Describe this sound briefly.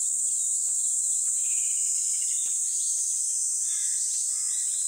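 Evening insect chorus: a steady, high-pitched shrill of insects.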